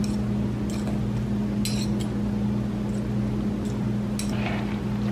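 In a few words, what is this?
forks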